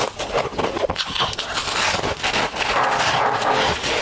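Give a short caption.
Soft freezer frost and ice being scraped and crunched close to the microphone: a dense, continuous run of crackly scrapes.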